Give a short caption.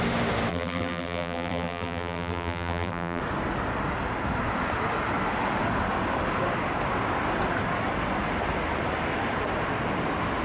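Street traffic.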